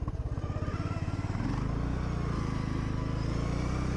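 Engine of an engine-swapped Poulan riding lawn mower running under throttle. Its separate firing pulses even out into a steady drone about one and a half seconds in.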